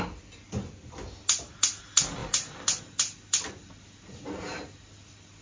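Gas cooker's spark igniter clicking about seven times in a row, roughly three clicks a second, as a burner is lit under the kettle, after a knock at the start.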